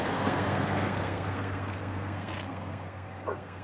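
Steady rushing noise over a low steady hum, slowly fading out.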